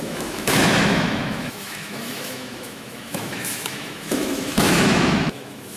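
Judo breakfalls on tatami: a judoka thrown to the mat lands with a loud thud and slap, twice, about four seconds apart, each ringing briefly in the hall.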